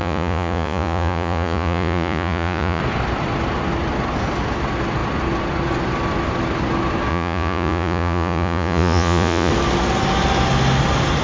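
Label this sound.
jet airliner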